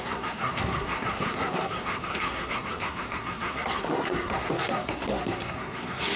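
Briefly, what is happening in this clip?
Adult golden retriever panting steadily, a nursing mother standing over her four-week-old litter as they feed.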